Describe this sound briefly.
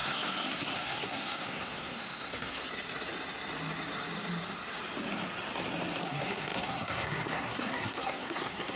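Toy electric trains running laps on metal sectional track: a steady rumble and clatter of metal wheels on the rails with the whir of the locomotive motors, swelling louder several times as the trains come round near the microphone and fading as they go to the far side of the loop.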